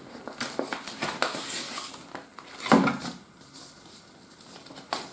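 Clear plastic packaging crinkling and a paper instruction booklet rustling as it is pulled out of its sleeve and unfolded by hand, in short irregular rustles with a few louder ones.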